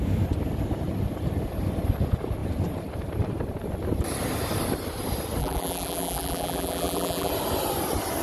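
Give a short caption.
Steady low rumble of a golf cart driving across an airport ramp, with wind on the microphone, and a high steady whine from jet airliners parked on the ramp.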